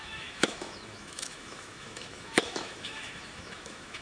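Two sharp pocks of a soft-tennis racket striking the rubber ball, about two seconds apart.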